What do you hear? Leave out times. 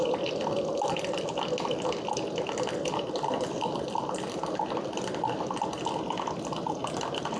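Keurig K-Supreme Plus coffee maker brewing on its intense strength setting: a slow, unbroken stream of coffee trickling into a glass mug, with many small drips and splashes over a steady running sound. The slow stream is the sign of the stronger brew setting, which lengthens the brew without pausing.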